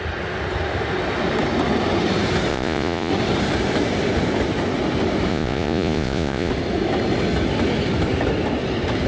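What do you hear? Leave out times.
ET2M electric multiple unit passing close by at speed, its cars and wheels running over the rails.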